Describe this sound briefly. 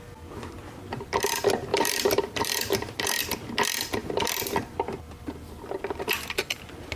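Steel gearbox parts of a Ford Toploader 4-speed clicking and scraping as they are handled and worked into the case: scattered sharp clicks.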